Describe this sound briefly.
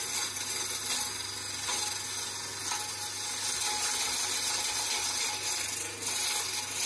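A hand-held gouge cutting a spindle spinning on a wood lathe, peeling off long shavings: a continuous scraping hiss.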